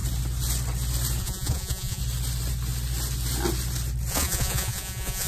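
Thin plastic shopping bag rustling as it is handled and lifted, over a steady low background hum.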